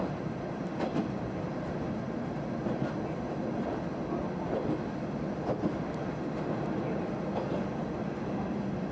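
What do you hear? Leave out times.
A Kanto Railway KiHa 350 diesel railcar running along the line, heard from inside its cab: steady engine and running noise, with wheels clicking over rail joints now and then.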